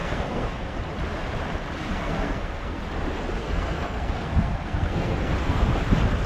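Wind buffeting the microphone in uneven low gusts over a steady rushing noise.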